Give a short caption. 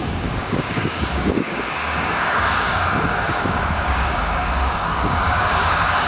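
Jet engines of an Airbus A319 running as the airliner turns onto the runway.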